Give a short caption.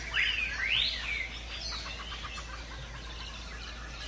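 Jungle birdsong ambience: many birds chirping and whistling in quick rising and falling notes.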